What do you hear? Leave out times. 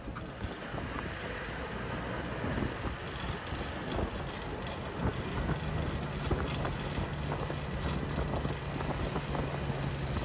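A vehicle running steadily with wind noise on the microphone.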